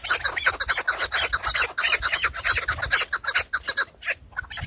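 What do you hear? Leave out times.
Chukar partridges calling.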